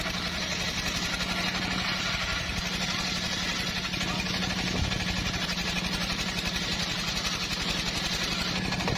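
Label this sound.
circular saw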